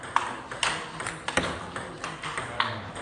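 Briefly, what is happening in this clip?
Table tennis ball clicking off the players' bats and the table during a rally.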